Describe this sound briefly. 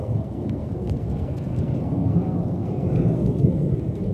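Thunder from a nearby lightning strike.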